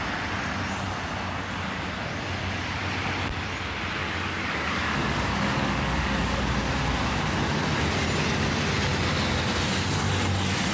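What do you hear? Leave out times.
Jet engine rumble of a Boeing 777-300ER's two GE90 turbofans on final approach, a steady low roar that grows louder as the airliner comes nearer.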